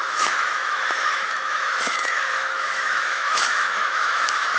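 A large flock of crows, about a hundred, cawing all at once in a dense, continuous din of overlapping caws. They are agitated over something, which the camper guesses may be a carcass they have found.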